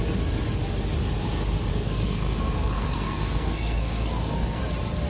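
Steady outdoor rumble and hiss, with no distinct engine note, rev or single event standing out.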